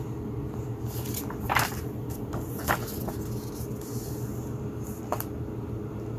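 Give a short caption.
Pages of a paper rule book being turned: several short rustles and swishes.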